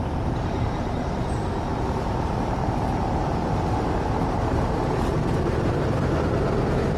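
Steady rumble of a motor vehicle, slowly getting louder.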